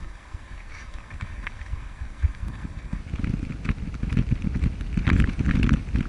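Footsteps on a rocky dirt trail picked up by a body-worn camera, heard as a low rumble of handling noise with irregular knocks and scuffs. The knocks get busier and louder in the second half, the biggest one a little past four and a half seconds in.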